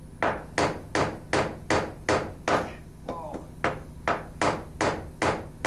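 Hammer driving a nail into a wooden birdhouse panel: a steady run of sharp blows, about two and a half a second, with a brief voice sound about three seconds in.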